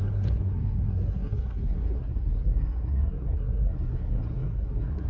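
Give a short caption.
Car driving on the road: a steady low rumble of engine and tyres.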